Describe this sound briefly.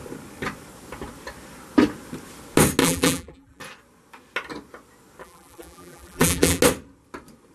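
Sharp knocks and taps on a wooden workbench, some single and some in quick clusters of two or three, as a strip of lead came is laid down and a nail is tapped in to hold it.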